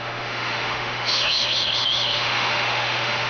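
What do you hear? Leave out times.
Small waves washing onto a sandy shore, over a steady low engine hum.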